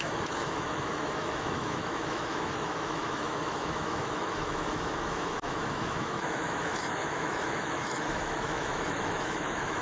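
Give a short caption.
Steady, loud rushing noise with no clear pitch.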